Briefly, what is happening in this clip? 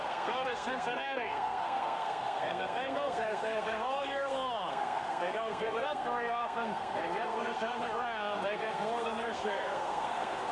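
Steady roar of a football stadium crowd after a fumble.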